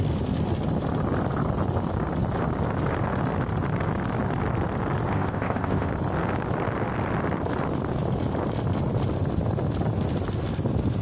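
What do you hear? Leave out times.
Wind rushing over the microphone of a moving vehicle, a steady low rumbling noise that does not let up.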